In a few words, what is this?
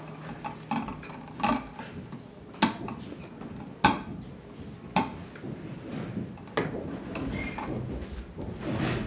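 wire handling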